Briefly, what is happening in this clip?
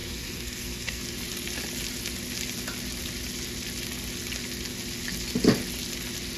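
Panfish fillets and green beans sizzling steadily as they fry in a cast-iron skillet.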